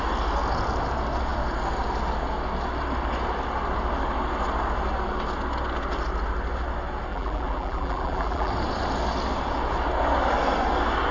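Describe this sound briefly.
A dense, steady rumbling noise drone over a constant low hum.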